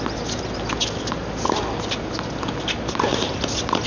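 Scattered short knocks and squeaks on outdoor hard tennis courts: balls being bounced and struck, and sneakers squeaking and stepping on the court surface.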